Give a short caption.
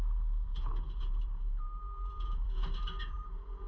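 Caterpillar 256C skid steer's diesel engine running steadily while its rock grapple drops a load of concrete debris into a dump truck bed.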